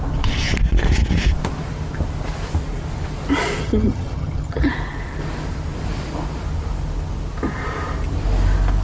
Sound effects > Human sounds and actions
couple love sex
a little chapter of sex of a couple in love